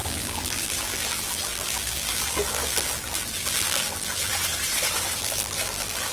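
Water from a garden hose running steadily over a wet husky's coat and splashing onto the ground as the dog is bathed.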